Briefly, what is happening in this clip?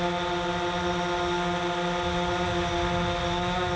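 DJI Phantom 4 Pro quadcopter hovering.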